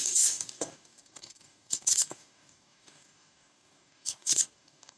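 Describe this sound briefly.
Spring-loaded desoldering pump being cocked and fired against the board, sharp snapping clicks in about four bursts, sucking solder off the pins of a rectifier diode suspected of being shorted.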